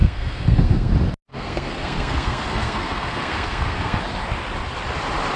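Gusty wind on the microphone for about the first second and a half, then the sound drops out for a moment and gives way to steady surf washing against the jetty's granite rocks, with wind noise over it.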